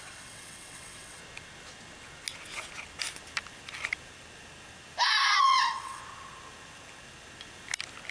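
Red fox giving one loud screech about five seconds in, under a second long, trailing off at the end; the fox's hello call.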